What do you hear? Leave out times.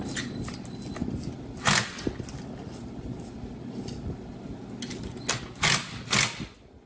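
Metal hand tools, a wrench and a ratchet with an extension, clanking against a snowmobile engine while bolts are fitted: a series of sharp metallic clanks in small clusters.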